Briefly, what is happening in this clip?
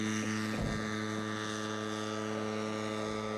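Propeller aircraft engine droning steadily in flight.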